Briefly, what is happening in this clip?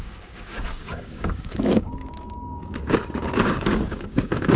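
Rummaging in a bass boat's carpeted deck storage compartment.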